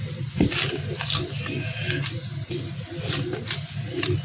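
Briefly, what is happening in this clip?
Hands crushing and crumbling damp sand-cement mix in a tub: irregular grainy crunches, with loose bits falling back onto the pile.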